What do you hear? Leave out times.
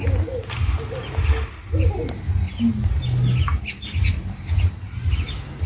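Domestic hen clucking softly and making quick clicking pecks while she takes bread crumbs from a hand. An uneven low rumble sits under it throughout.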